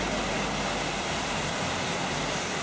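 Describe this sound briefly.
London double-decker buses passing close on a wet road.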